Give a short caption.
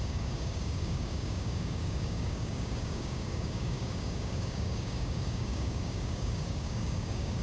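Turbulent water churning and rushing steadily in a concrete pit, a loud deep continuous rush.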